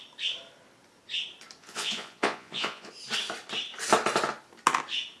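Pet bird chattering in a quick string of short chirps and squawks, with a few light clicks among them.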